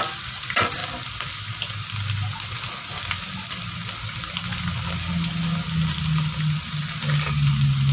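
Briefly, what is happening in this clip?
Fried anchovies and sliced green and red chilies sizzling in a wok while being stir-fried with a metal spatula.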